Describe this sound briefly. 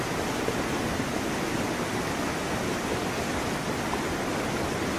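Steady rushing noise of wind and sea on an outdoor microphone, even and unchanging, with no distinct splashes or other events.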